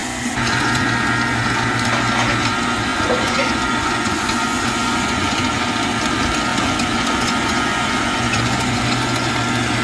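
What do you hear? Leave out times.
Electric stand mixer running steadily, its dough hook kneading bread dough.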